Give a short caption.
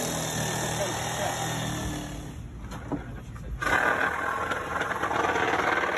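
Electric jigsaw cutting through a sheet of plywood.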